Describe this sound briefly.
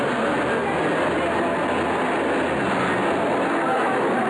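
Upright vacuum cleaner running steadily as a robot pushes it back and forth across a stage floor, with voices over it.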